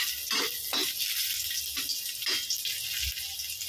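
Garlic cloves sizzling in hot oil in a metal wok, with a metal spatula scraping and knocking against the pan about five times.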